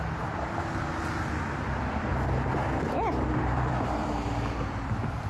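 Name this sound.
traffic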